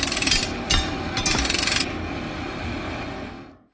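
Two bursts of rapid mechanical rattling over a low rumble, starting abruptly, with a single knock between them; the rumble fades away shortly before the end.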